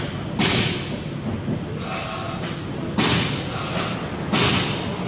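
Brake pedal of a Toyota Land Cruiser being pumped, four sudden thumps, the last three about a second and a half apart, each trailing off briefly. The hydraulic pressure is pushing the piston out of the front brake caliper, which has been taken off because its seal is leaking.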